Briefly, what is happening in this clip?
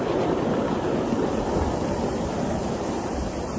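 A 5-inch gauge live steam locomotive running along the track.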